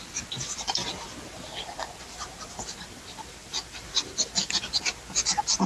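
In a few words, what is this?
pets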